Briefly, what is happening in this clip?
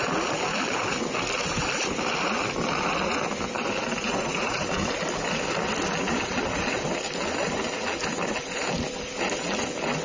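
An old air compressor running steadily, with a dense crackling rattle of air sputtering from the open end of a black polyethylene hose that is air-lifting a well. Only a little water is coming out, which the operator puts down to a weak compressor or a hose that has not gone deep enough.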